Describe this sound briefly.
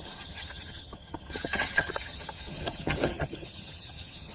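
Night insects calling in a steady, high-pitched, even drone, with a few sharp clicks.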